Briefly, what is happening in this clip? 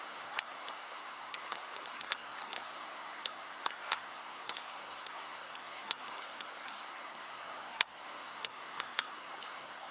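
A river running steadily, with about twenty sharp, irregular pops or ticks scattered over the rushing.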